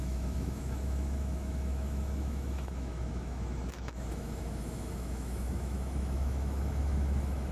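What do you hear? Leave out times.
Steady mechanical drone of an Airbus A330-223F freighter being pushed back by a tow tug.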